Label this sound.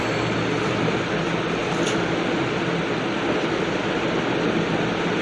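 background noise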